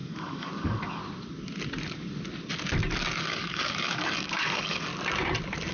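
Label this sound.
handling noise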